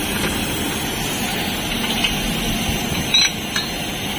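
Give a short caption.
Metal tools clinking and tapping against a scooter's exposed CVT variator and transmission parts. The clinks are scattered and sharp.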